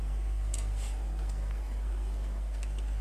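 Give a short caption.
Computer keyboard being typed on: scattered keystrokes coming a few at a time, over a steady low hum.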